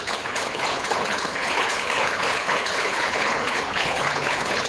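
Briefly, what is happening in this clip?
Audience applauding: many hands clapping in a dense, steady patter that breaks out all at once.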